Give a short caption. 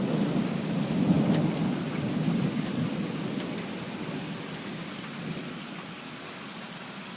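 Thunderstorm: steady heavy rain hissing with thunder rolling overhead.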